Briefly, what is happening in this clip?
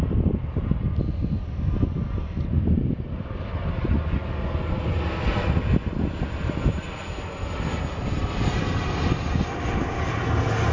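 Twin-turboprop airliner passing low on its landing approach.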